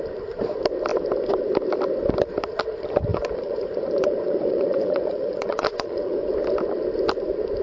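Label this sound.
underwater ambience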